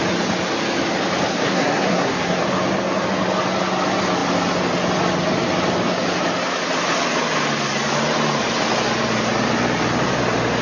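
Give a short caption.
Sherp amphibious ATV's diesel engine running under load, its note shifting down and up in steps several times, over a constant rush of its big low-pressure tyres churning through slush and water on ice.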